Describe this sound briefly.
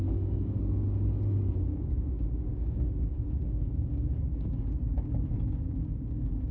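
Car engine and road noise heard from inside the cabin while driving: a steady low rumble.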